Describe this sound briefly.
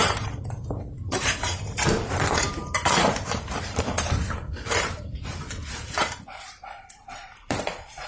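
Shovel digging in damp earth and rubble, its metal blade scraping and clinking against stones in irregular strokes.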